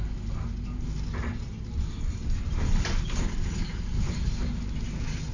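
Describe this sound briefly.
City bus running, heard from inside the cabin.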